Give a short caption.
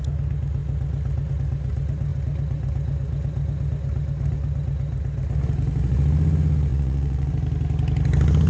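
Cruiser motorcycle engine running at low speed as it rolls in and stops.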